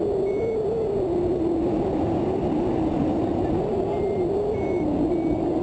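Air rushing past a hang glider in flight, with a loud wavering tone. Over it a variometer gives short high beeps, two or three a second and shifting in pitch; they stop about half a second in and start again about four seconds in. Variometer beeps like these are its climb signal, given when the glider is in rising air.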